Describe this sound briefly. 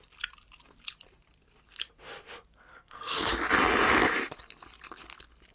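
Close-miked mouth sounds of someone eating sundae-gopchang stew with ramen noodles.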